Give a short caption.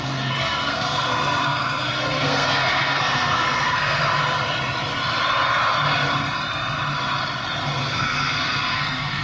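Claas Jaguar 950 forage harvester running steadily under load as it chops grass from the swath and blows it through its spout into a forage wagon. Its engine drone is joined by the tractor pulling the wagon.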